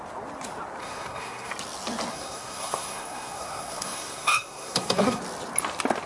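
BMX bike riding on concrete ramps: tyres rolling with the freewheel hub ticking, a short squeak about two-thirds in, then a run of sharp knocks and clatter near the end as the bike meets the ramp edge and deck.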